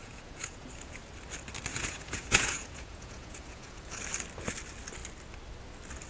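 Ghillie suit jute strands rustling and brushing right against the microphone, in scattered soft crackles, the sharpest one about two seconds in.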